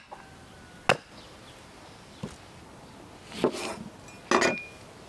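Two sharp chops of an axe into a thin upright log, about a second apart. Later, a kitchen knife cuts through a lemon and strikes a wooden board twice.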